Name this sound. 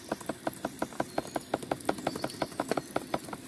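foam mat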